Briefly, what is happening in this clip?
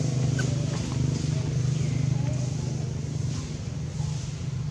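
A steady low engine hum, like a motor vehicle idling, with people's voices faintly over it.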